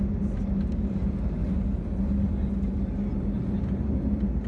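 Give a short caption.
Airbus A320neo on its takeoff roll, heard in the cabin over the wing: the engines run at takeoff thrust as a loud, steady deep drone with a hum, mixed with rumble from the runway.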